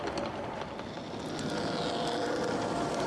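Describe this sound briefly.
G-scale model train, a Taurus electric locomotive pulling passenger cars, rolling along garden railway track.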